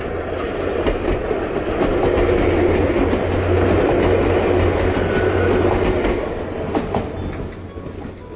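A Chichibu Railway electric train passes close by on the tracks, with repeated sharp clicks from its wheels on the rails. The noise builds to a peak around the middle and then fades as the train moves away.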